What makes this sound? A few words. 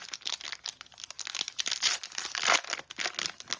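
foil wrapper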